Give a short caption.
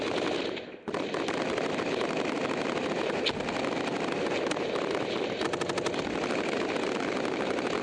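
A few separate gunshots.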